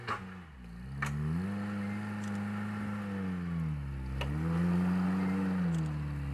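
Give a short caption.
Toyota Land Cruiser 70-series' engine working under load as the lifted 4x4 crawls over rock, its revs rising and falling several times.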